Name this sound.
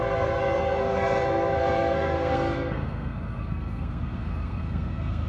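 train horn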